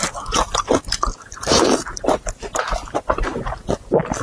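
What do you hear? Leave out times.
Close-miked wet chewing and lip-smacking as a piece of saucy red-braised meat is bitten and chewed, with irregular sticky clicks and smacks and a few louder surges of chewing.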